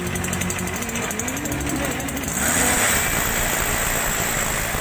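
Stihl backpack mist blower's two-stroke engine running steadily while it sprays water mist. About two and a half seconds in, a louder hissing rush of air and spray from the nozzle comes in over the engine.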